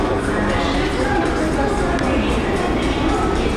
Epicentr, Zaporiz'ke Hwy, . Dnipro, Ukraine - Epicentr [Dnipro]